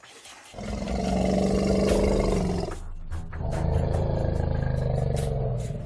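Two long, deep animal roars, the second beginning just under a second after the first ends.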